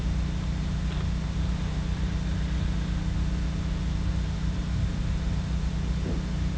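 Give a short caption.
Room tone.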